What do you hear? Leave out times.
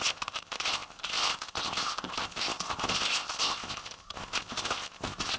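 Aluminium foil crinkling and ribbed clam shells clattering as a wooden spatula stirs grilled clams inside an open foil packet, a dense, continuous run of crackles and rattles.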